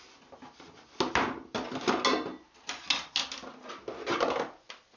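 Plastic hair-product bottles being picked up, set down and knocked together: an irregular run of knocks and rustles.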